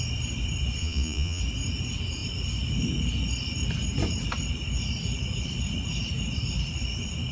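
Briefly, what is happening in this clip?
Night insect chorus of crickets trilling steadily at two high pitches, the higher one pulsing rapidly, over a steady low rumble.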